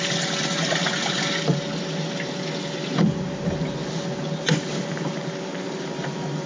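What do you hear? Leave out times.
Bass boat livewell with its water pump running: a steady hum under splashing, gurgling water.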